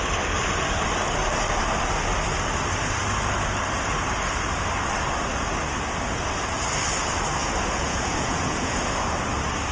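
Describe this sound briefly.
Steady noise of falling rain.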